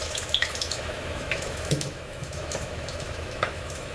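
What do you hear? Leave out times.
Chicken tenders deep-frying in a pot of vegetable oil: a steady bubbling sizzle.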